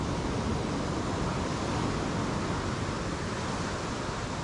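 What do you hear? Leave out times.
Big ocean surf breaking and washing around the shallows: a steady rush of white water that swells and eases slightly as the waves come through.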